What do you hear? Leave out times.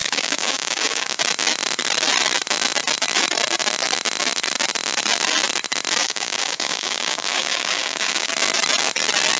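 Handheld router running continuously while its bit cuts a deep mortise into wood: a steady dense cutting noise with a crackly edge.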